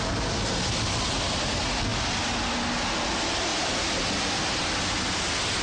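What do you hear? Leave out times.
Heavy rainstorm: a steady, even rush of pouring rain.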